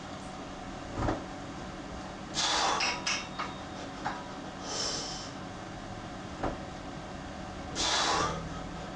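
Three loud, forceful breaths of a lifter straining through incline dumbbell presses, about three seconds apart, over a low room hum. A few short light clicks come around the first breath, from the plate-loaded dumbbells.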